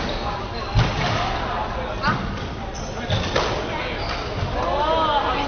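Squash rally on a wooden-floored court: the ball is struck by rackets and hits the walls in sharp, irregular cracks, the loudest about half a second in. Rubber-soled shoes squeak on the floorboards as the players move, most around the last second.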